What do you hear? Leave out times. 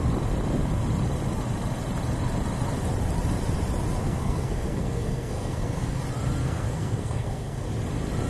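Motorcycle engine running under way through city traffic, with steady road and wind noise, heard from the rider's seat.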